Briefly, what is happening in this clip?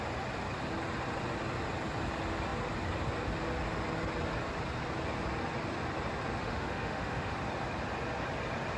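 Scania R480 truck's diesel engine idling, a steady running sound with no change in pitch.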